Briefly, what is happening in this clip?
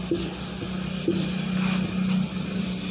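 Whiteboard marker tapping and scraping on the board as words are written: a dozen or so soft, irregular taps. A steady high-pitched chirring runs underneath.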